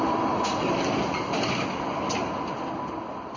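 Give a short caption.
GT8N tram's original GTO traction inverter and motors whining, heard from inside the car: several tones fall steadily in pitch as the tram slows to a stop.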